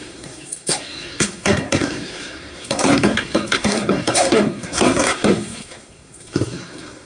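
A metal ladle knocking and scraping against a metal pan as thick burfi mixture is tipped out onto a steel plate: a run of sharp metal knocks and scrapes, busiest and loudest in the middle.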